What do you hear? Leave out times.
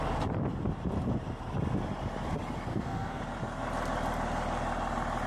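Kenworth C500 bed truck's Cummins N14 inline-six diesel idling steadily.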